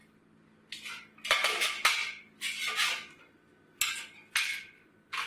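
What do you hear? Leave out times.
Steel parts handled on a slatted steel workbench: a square steel tube, a flat steel plate and a steel ruler knocked, slid and scraped against the metal slats. Short clinks and scrapes follow one another.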